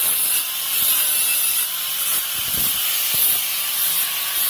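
Angle grinder with an abrasive disc grinding down a weld bead on the corner joint of thin square steel tube: a steady harsh grinding hiss over a slightly wavering motor whine.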